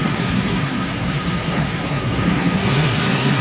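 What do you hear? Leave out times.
Ocean surf washing steadily against a rocky shore.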